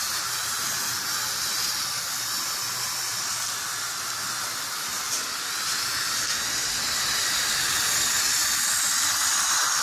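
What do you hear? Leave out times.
H0-scale Piko model diesel locomotive running with a train of coal wagons on sectional track.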